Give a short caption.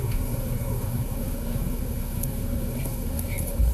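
Magnetic reed switches in a Casio 121-L calculator keyboard clicking as a key slider is worked with tweezers.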